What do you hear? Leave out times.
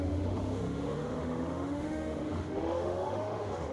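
Performance cars accelerating hard with loud exhausts, the engine note climbing in pitch through the gears in several separate pulls, with abrupt changes between short edited clips.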